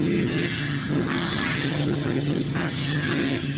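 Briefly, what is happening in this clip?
2022 KTM 450 SX-F Factory Edition motocross bike's single-cylinder four-stroke engine being ridden hard, its pitch rising and falling over and over as the rider opens and closes the throttle. A few sharp knocks cut through along the way.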